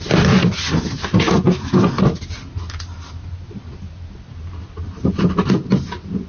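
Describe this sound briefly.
Cardboard box and packaging being handled and opened by hand: flaps scraping and folding, paper and wrapping rustling, with many small knocks and taps.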